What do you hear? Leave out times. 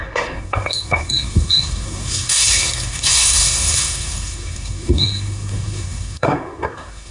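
Kitchen prep.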